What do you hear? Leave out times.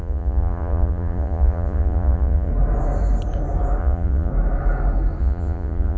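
A steady low rumble with a noisy haze above it.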